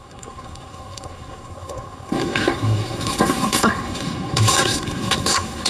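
Raw octopus pieces tipped from a metal colander into a hot aluminium wok, starting to sizzle about two seconds in, with sharp metal clinks as the colander and utensils knock the pan. A rooster begins to crow near the end.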